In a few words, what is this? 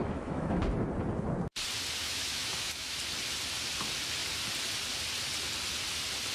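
thunderstorm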